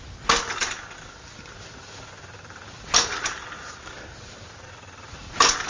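Tennis racket strings striking a tennis ball mounted on a Topspin Pro forehand training aid: three sharp hits about two and a half seconds apart, each followed by a short faint tail.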